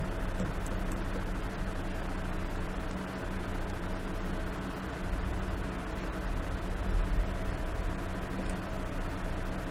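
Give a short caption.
Steady low electrical hum and hiss, with a few faint clicks.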